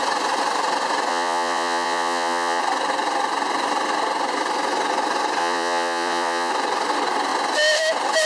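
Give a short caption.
Small steam engine, a steam-shovel swing engine driving a belt pulley, running steadily with a fast, even mechanical clatter.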